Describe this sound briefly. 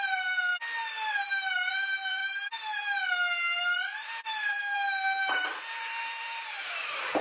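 Compact cordless router cutting along the edge of a timber newel post, rounding it over. Its high whine dips in pitch again and again as the bit bites and recovers, breaks off briefly.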